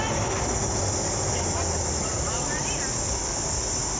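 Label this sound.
outboard motor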